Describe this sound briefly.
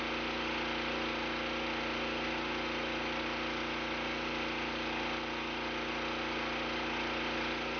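Pressure washer's engine running steadily at one constant speed, with the hiss of water spraying from a rotary surface cleaner working over concrete.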